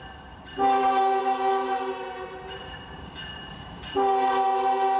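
CSX diesel locomotive's multi-chime air horn sounding for a grade crossing. One blast starts about a second in and fades over a couple of seconds, and another long blast starts about four seconds in. The low rumble of the locomotive runs underneath.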